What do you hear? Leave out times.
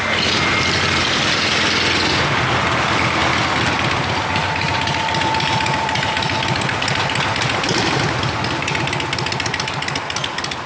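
Road traffic crossing an open railway level crossing: cars and a motor scooter passing.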